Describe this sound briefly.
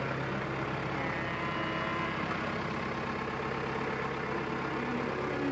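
1983 John Deere 2040S tractor's diesel engine idling steadily.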